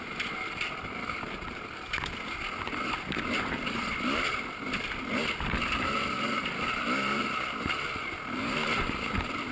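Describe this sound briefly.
Dirt bike engine heard through a chest-mounted GoPro's waterproof case, its pitch rising and falling with the throttle on a slow trail ride, with a few sharp knocks now and then.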